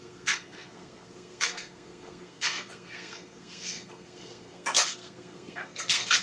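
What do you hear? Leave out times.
Clothes dryer running.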